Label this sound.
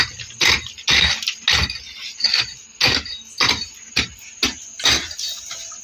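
pickaxe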